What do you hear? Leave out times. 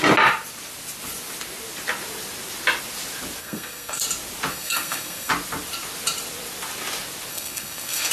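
Square steel profile tubes clinking and knocking as they are handled and slid together on a wooden bench. The strikes are sharp and scattered.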